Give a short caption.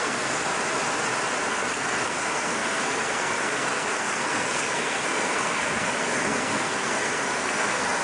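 Heavy rain pouring down onto roofs and waterlogged pavement: a steady, dense hiss that does not let up.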